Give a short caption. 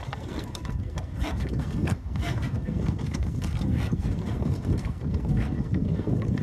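Wind buffeting the microphone with a steady low rumble and choppy lake water slapping around an open boat, full of irregular sharp gusts and splashes.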